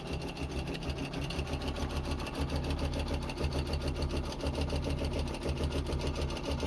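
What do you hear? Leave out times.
Automated solder paste dispenser at work: the gantry and dispense head move rapidly from dot to dot, making a fast, steady mechanical chatter of clicks over a pulsing motor hum.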